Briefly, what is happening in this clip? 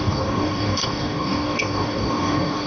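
Scattered sharp metallic clicks and clinks as a lathe cutting tool is set in the four-way tool post and its bolts are worked with a wrench.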